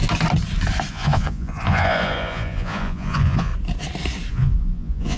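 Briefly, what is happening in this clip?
Handling noises inside a car cabin: rustling and shuffling as a handheld tuner and camera are moved about, with several knocks and clicks.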